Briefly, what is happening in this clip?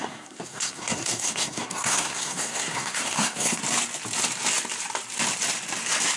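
Plastic shrink-wrap being torn and peeled off a DVD case.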